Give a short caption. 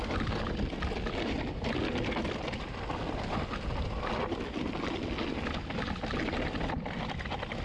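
Orange Four full-suspension mountain bike riding down a rough, rocky path: a continuous clatter of tyres crunching and knocking over stones, with many sharp knocks from the bike jolting over rocks and ditches.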